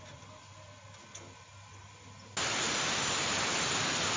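Compressed air hissing out of a railway coach's air-brake distributor valve as its release handle is lifted, venting the pressure so the brakes come off. The loud, steady hiss starts suddenly about two and a half seconds in.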